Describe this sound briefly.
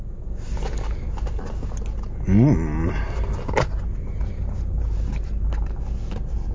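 A cardboard takeout box being handled and opened and a burger's paper wrapper being unfolded: paper crinkling and rustling in repeated bursts.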